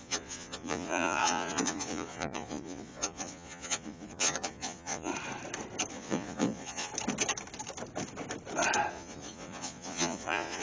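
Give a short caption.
Locking vise-grip pliers clamped on the seized ignition switch collar of an AMC Rebel, clicking and scraping in a string of sharp, irregular metal clicks as the switch is worked back and forth to break it loose.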